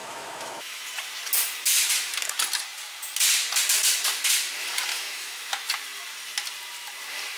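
Clinks, knocks and scraping of metal parts as a truck air compressor is fitted onto the engine by hand. There is a quick cluster of sharp clicks about one and a half seconds in, a longer run of knocks and scrapes from about three to four and a half seconds in, then a few single clicks.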